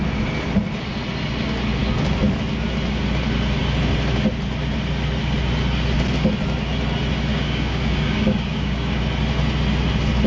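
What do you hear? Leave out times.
Scania N230UB bus heard from inside the passenger saloon: its diesel engine runs steadily with a constant low drone, along with rattles from the body and a few short knocks.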